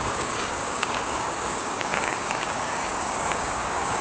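Steady high-pitched drone of insects, with a few faint ticks.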